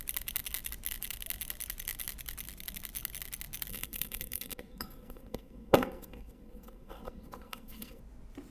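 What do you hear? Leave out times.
A bottle of nail colour being shaken hard to mix it.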